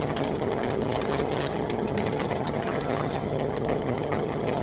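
Vehicle driving on a rough gravel road in rain, heard from inside the cab: a steady road rumble with tyres crunching gravel and many small ticks of rain and grit.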